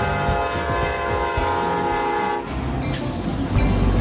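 Norfolk Southern diesel freight locomotive's air horn sounding a long steady chord, cutting off suddenly about two and a half seconds in, then the deep rumble of the locomotive passing close by with a brief hiss.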